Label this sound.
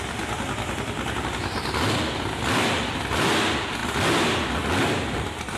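car engine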